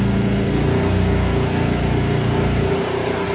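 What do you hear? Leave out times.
Motorboat engine running steadily under way, a steady pitched hum over a hiss of wind and water.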